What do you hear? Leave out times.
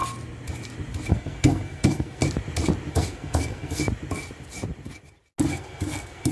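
Pestle pounding garlic, shallots and coriander seeds in a stone mortar.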